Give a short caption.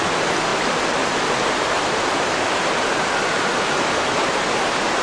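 Mountain stream rushing steadily, an even hiss of running water.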